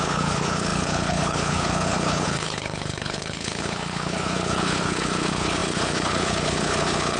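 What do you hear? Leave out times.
Small gas engine of an Ariens 22-ton hydraulic log splitter running steadily, with a few brief dips in pitch.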